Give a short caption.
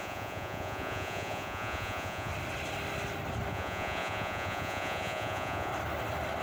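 John Deere 7530 tractor running steadily while pulling a Massey Ferguson 185 small square baler that is baling hay, the machinery growing gradually louder as it comes closer.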